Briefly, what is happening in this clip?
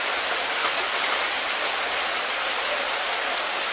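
Steady rain falling on puddle water and wet fallen leaves.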